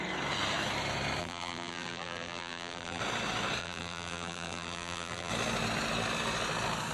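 Tractor diesel engines running steadily under heavy load as two tractors chained back to back pull against each other in a tug-of-war, with a brief louder swell a little under one and a half seconds in.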